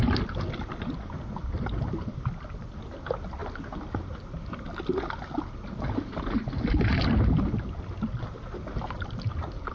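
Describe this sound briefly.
Seawater washing in waves.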